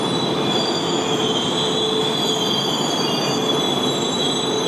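E4 series double-deck Shinkansen pulling into the platform: steady running noise with high-pitched brake and wheel squeal as it slows to a stop.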